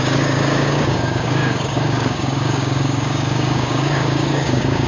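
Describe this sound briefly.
Four-wheeler (ATV) engine running steadily under way, its pitch drifting gently up and down with the throttle.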